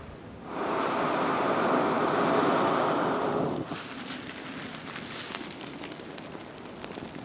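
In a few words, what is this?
tinder bundle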